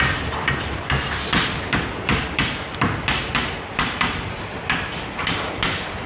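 Chalk tapping and clicking against a blackboard while writing: faint, sharp taps at uneven spacing, about three a second.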